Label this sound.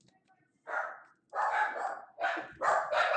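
dog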